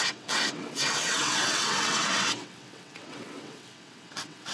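Paintbrush dragged over canvas, laying on acrylic paint: two short strokes, then one longer stroke of about a second and a half, then two short strokes near the end.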